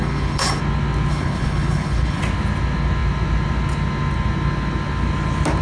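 Two sharp clicks of metal, one about half a second in and one near the end, as an espresso machine's stainless-steel filter basket and parts are handled, over a steady low hum.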